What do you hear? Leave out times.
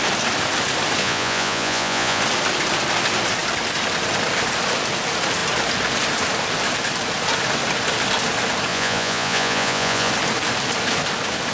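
Hail and rain falling steadily on the ground and vegetation, a dense patter of countless small impacts.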